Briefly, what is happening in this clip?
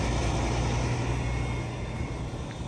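A road vehicle passing close by.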